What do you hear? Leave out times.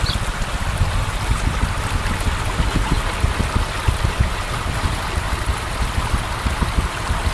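Performance soundscape.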